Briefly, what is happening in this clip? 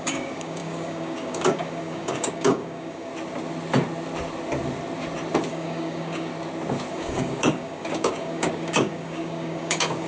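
Steady electrical and mechanical hum from a working model railway layout.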